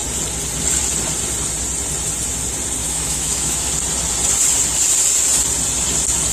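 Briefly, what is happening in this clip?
Dough pies frying in hot vegetable oil in a pan.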